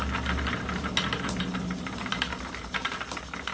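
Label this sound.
spinning wheel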